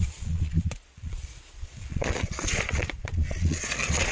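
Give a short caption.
Plastic scoop digging into partly frozen compost and lumps of it dropping onto loose soil.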